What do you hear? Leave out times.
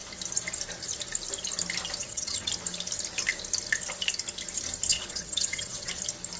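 Brown, sludge-laden flushing water pouring steadily from a hose into a plastic container, splashing and trickling, as a central heating circuit is flushed out during desludging.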